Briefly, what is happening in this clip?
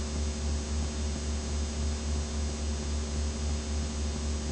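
Steady low electrical hum, with a few fainter steady tones above it, under a constant hiss: the sound of a blank stretch of videotape playing back.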